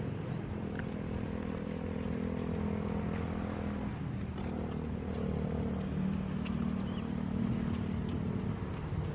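Radio-controlled seaplane's motor and propeller running steadily in flight, its pitch rising and falling a little with the throttle.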